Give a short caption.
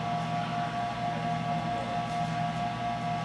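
Palomar HRW 250B capacitor-discharge welding power supply, switched on and charging, with a steady electrical hum and whine.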